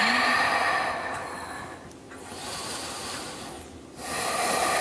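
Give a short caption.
A man's slow, deep breathing, heard as four long, soft rushing breaths, about two full in-and-out cycles.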